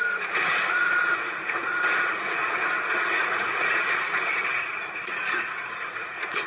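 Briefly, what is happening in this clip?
Construction-site noise: a backup alarm on heavy machinery beeping repeatedly at a high pitch over a steady engine din, with a few sharp metallic clanks.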